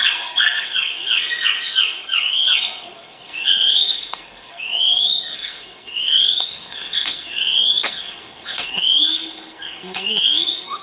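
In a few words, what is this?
hoe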